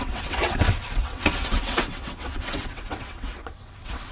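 Corrugated cardboard shipping boxes scraping and rubbing against each other as one box is slid down over another, with a few light knocks.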